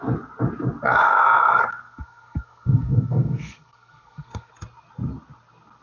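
A man's wordless vocal noises, a breathy sigh-like sound about half a second in and low grunts a little later, followed by a few faint clicks from computer input while he switches apps, over a faint steady hum.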